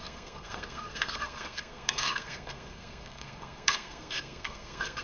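Steel spoon stirring jaggery into water in a stainless steel kadhai, scraping and clinking against the pan, with a sharp clink about three and a half seconds in.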